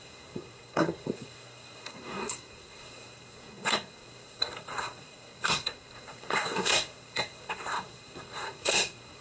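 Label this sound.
pipe fitting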